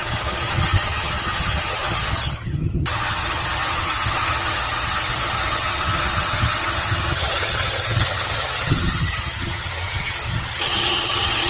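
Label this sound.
power drill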